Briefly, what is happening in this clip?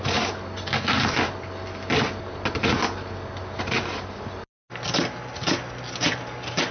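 Kitchen knife chopping on a cutting board.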